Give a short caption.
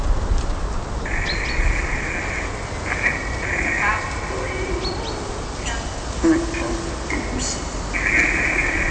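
Outdoor ambience: a steady low wind rumble on the microphone.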